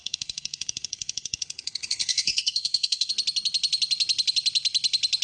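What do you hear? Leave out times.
Fischer's lovebird singing a long, rapid chattering trill, the continuous 'ngekek' that lovebird keepers prize.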